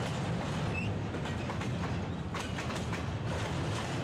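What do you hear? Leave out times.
Double-stack intermodal freight cars rolling past, their steel wheels clattering over and over across the joints of older jointed rail.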